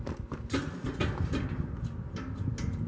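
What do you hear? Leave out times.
Irregular light metal clinks and knocks.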